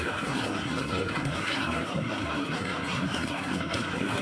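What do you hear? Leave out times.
Heavy diesel engine idling steadily, a low, even hum with no change in speed.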